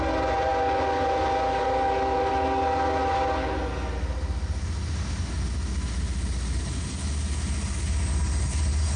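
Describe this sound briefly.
Diesel locomotive air horn on a CSX ES44AC sounding the grade-crossing signal: the tail of one long blast, another long blast, a short one.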